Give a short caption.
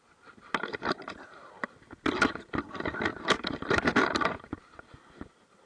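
Irregular bursts of scraping, rustling and knocking close to the microphone, with sharp clicks in between: handling noise of gear being moved about in a kayak.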